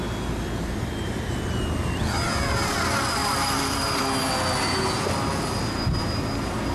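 Brushless electric motor and propeller of a Ratan Quickie 380 RC plane whining in flight. About two and a half seconds in, the pitch jumps sharply higher as the throttle opens. The sound grows loudest as the plane passes close overhead, then eases off a little.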